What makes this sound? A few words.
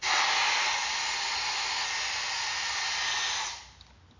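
hair dryer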